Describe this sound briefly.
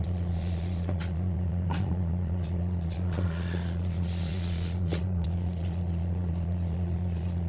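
A steady low electrical hum, with a few faint small clicks and short rustles as fingers handle parts inside an opened iPhone X.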